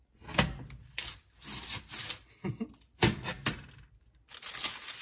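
Pizza cutter wheel rolling through a once-baked almond biscotti loaf on a parchment-lined baking sheet: four crunchy, scraping cutting strokes, two of them starting with a sharp crack.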